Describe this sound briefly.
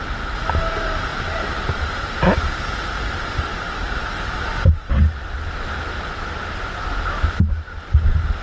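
Steady rush of water from a FlowRider sheet-wave surf machine, pumped water sheeting up the padded ride surface.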